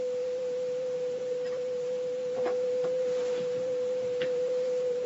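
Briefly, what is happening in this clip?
A 500 Hz sine-wave test tone from an Amiga's audio output, played through desktop speakers. It sounds briefly, stops.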